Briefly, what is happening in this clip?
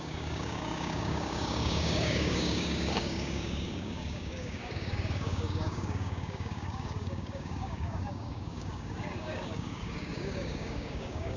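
Road traffic on a paved street.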